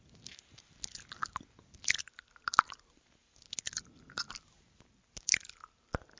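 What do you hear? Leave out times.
Wet mouth sounds of ASMR ear eating.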